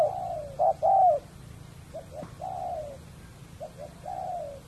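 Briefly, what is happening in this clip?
Spotted dove cooing.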